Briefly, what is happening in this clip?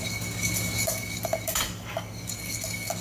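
Coffee beans rattling and clinking inside a handheld ceramic roaster as it is swirled over a gas burner, in the development stage of the roast. Small clicks come steadily.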